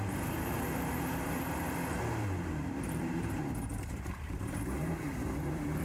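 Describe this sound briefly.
Off-road vehicle's engine revving hard under load, its pitch rising and falling again and again as the driver works the throttle trying to get through the bog.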